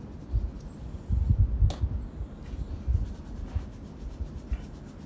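Nitrile-gloved hands rubbing dry seasoning into a raw brisket: soft, irregular rubbing and handling sounds, with one sharp click about one and a half seconds in.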